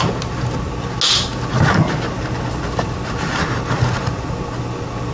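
Small pry tool clicking and scraping against the glued plastic access cover of a pop-up headlight motor, with one sharp pop about a second in and a fainter click soon after. The pop is the kind the repair instructions say comes as the glued cover breaks loose.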